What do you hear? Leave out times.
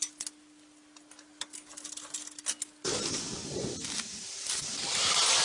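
Light clicks and taps of metal parts being fitted by hand over a low steady hum.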